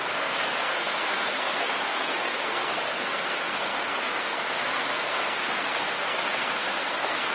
Heavy rain outside my balcony
stormy, nature, heavy